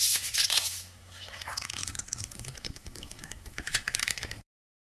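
Two short hissing rushes, then a rapid, irregular patter of clicks and crackles over a steady low hum, all cutting off abruptly near the end.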